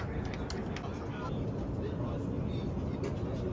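Steady low rumble of an Airbus A350's cabin in cruise, with faint voices of other passengers.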